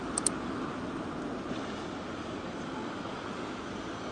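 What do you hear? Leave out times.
Steady rush of wind and road noise from a bicycle ride along a city street.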